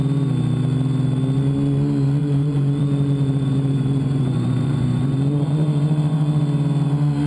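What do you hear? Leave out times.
Multicopter's electric motors and propellers, heard close up from a camera mounted on the craft: a loud, steady buzzing drone whose pitch wavers up and down as the throttle changes.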